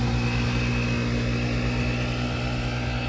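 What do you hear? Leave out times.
Scooter engine held at high revs during a burnout, its rear tyre spinning in water and mud and throwing up spray.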